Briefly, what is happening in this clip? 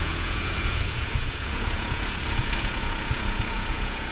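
Go-kart running flat out on board, heard from the kart itself: a steady heavy rumble with a thin whine that rises and falls with speed through the corners.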